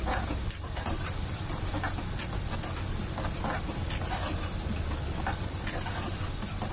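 Steel ladle scraping and clicking irregularly against a metal kadai as thick Manchurian gravy is stirred, over a steady background noise with a low hum.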